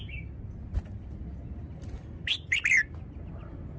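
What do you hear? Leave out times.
Red-whiskered bulbul singing.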